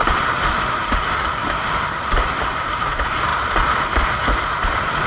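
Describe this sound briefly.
Wind buffeting the microphone and water rushing under a Fanatic Bee windsurf board sailing fast through choppy water.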